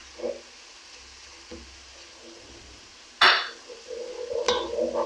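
Sliced onions and whole spices sizzling in hot oil in a pot, frying toward golden brown, while a wooden spoon stirs and scrapes against the pot. A loud scrape comes about three and a half seconds in, and a smaller one a second later.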